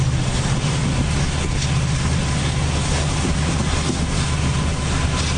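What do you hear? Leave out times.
Steady running noise of an LHB passenger coach at speed: a constant low rumble from the wheels and track under a loud, even rushing hiss, with a few faint ticks.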